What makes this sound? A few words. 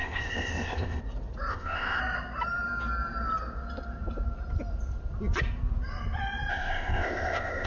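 rooster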